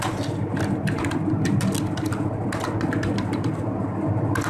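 Computer keyboard typing: scattered single keystrokes, then a quick run of several near the end.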